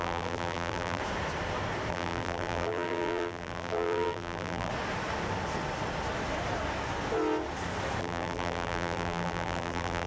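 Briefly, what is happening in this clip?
Semi trucks' diesel engines running steadily, with truck air horns blowing: a long low horn note.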